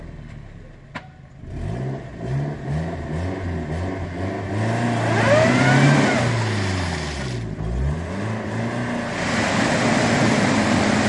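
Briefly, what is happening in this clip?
A 4x4 jeep's engine revved hard in about four long surges, each rising and falling, as it tries to power through deep mud. A whine rises and falls with the revs at the two biggest surges.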